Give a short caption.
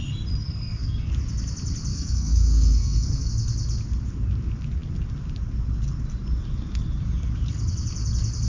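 Backyard ambience.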